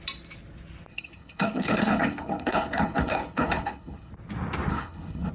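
Metal clicking and clinking as an adjustable wrench works on a brass flare fitting, tightening a stainless steel flexible gas hose onto a quick-connect coupling. There is a sharp click right at the start, then a run of quick clinks and rattles from about one and a half seconds in, and a short scrape near the end.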